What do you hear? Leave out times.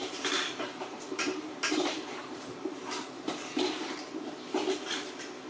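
Kitchen utensils clinking and knocking against pots and dishes.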